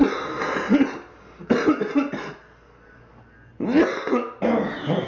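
A man coughing loudly in four bouts of about a second each. It is a lingering cough from an illness he is still fighting.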